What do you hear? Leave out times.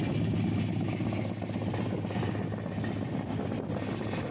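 Passenger train running at speed, heard from an open coach window as a steady rumble and rush.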